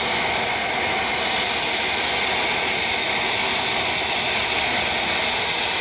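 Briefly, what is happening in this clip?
Twin turbofan jet engines of an Air India Airbus A320-family airliner at takeoff power, a steady loud roar as it rolls down the runway and climbs away.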